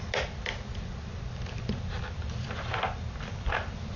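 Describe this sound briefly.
Hard plastic shapes clicking, knocking and scraping against a plastic toy-blender shape sorter as a baby handles them.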